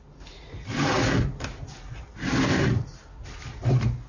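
Waxed artificial sinew drawn through the leather of a scabbard during hand whip-stitching, giving three drawn-out rubbing swishes about a second and a half apart.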